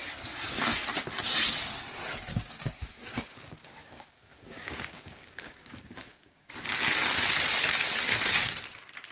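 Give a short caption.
Cardboard shipping box opened by hand: a run of knocks and scrapes on the cardboard.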